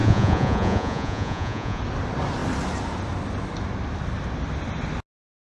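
City street traffic noise, a steady hiss with a low rumble, cutting off suddenly about four and a half seconds in.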